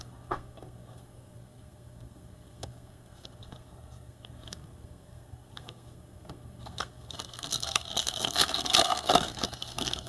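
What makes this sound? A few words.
card pack wrapper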